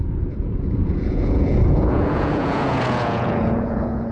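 BMW E92 335i with its N54 twin-turbo straight-six driving fast toward and past the camera on dry dirt. The rush of engine and tyre noise builds, peaks as the car goes by about three seconds in, and the engine note then drops in pitch as it moves away.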